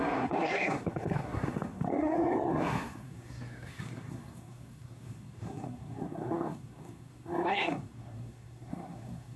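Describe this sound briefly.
Domestic cat meowing again and again, about nine calls of varying length with pauses between, and purring underneath.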